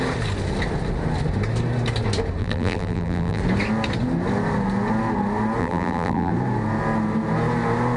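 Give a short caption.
Folk-race car's engine heard from inside the cabin under hard racing, its pitch climbing as it accelerates and falling back at each gear change, several times over. Scattered clicks and knocks come through the body.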